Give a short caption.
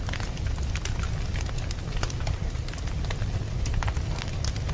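Wood fire burning in a fireplace: a steady low rumble with irregular crackles throughout and a few louder pops.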